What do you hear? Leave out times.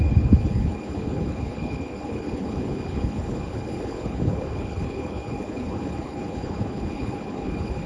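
Distant twin-engine jet airliner taxiing after landing, its engines giving a steady whine with several fixed pitches. Uneven low rumble of wind gusting on the microphone underneath.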